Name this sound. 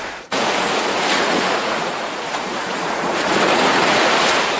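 wind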